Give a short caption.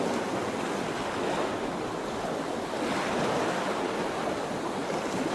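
Sea surf.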